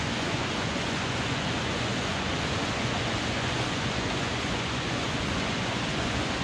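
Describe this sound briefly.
Heavy water pouring over a weir in full flood: a steady, dense rush that does not let up.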